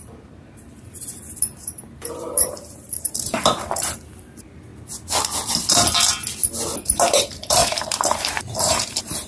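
A hand kneading and mixing soaked sabudana, mashed potato, herbs and crushed peanuts in a steel plate: irregular squishing and scraping against the metal, with small clicks. It starts after a nearly quiet first second and grows busier about halfway through.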